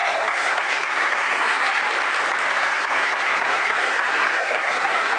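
Audience applauding steadily, dense clapping with a voice or two calling out briefly.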